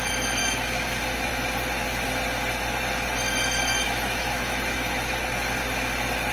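Steady background hum and hiss with a faint constant tone, unchanging throughout, with no distinct events.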